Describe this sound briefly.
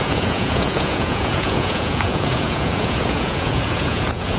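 Steady rushing noise of heavy rain and a flash flood of muddy water pouring down a street after a hailstorm.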